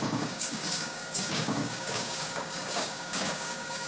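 Footsteps of a person stepping and turning on bare wooden floorboards, an irregular series of soft knocks, over a faint steady hum.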